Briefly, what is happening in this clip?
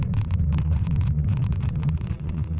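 Wind buffeting the microphone and the rumble of a bicycle rolling quickly over cracked, patched asphalt, with many sharp, irregular rattles as the bike jolts over the bumps.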